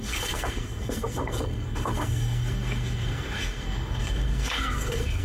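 Pages of a large paper log book being turned by a gloved hand: soft paper rustling and crinkling, with a sharper flap of a page about four and a half seconds in.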